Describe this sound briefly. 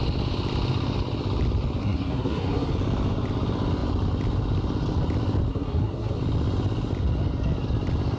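A small engine running steadily and loudly.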